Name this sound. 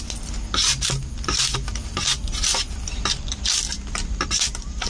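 machete on bamboo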